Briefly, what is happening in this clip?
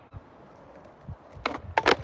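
Skateboard being popped and flipped on asphalt again and again in kickflip attempts.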